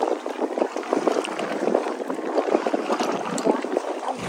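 Water splashing and lapping against a boat's hull: a steady, irregular crackle of small splashes.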